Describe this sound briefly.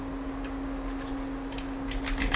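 Computer keyboard being typed on: a couple of single keystrokes.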